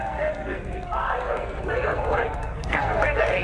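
Men talking near the microphone over a steady low rumble.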